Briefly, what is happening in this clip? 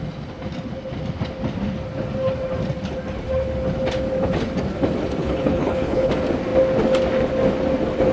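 Ex-1938 London Underground Class 483 electric train approaching and drawing past, growing steadily louder, its wheels clicking over rail joints and points.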